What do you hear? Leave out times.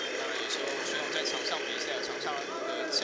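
Steady murmur of many voices from an arena crowd.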